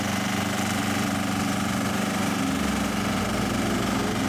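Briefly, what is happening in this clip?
An engine running steadily at an unchanging speed.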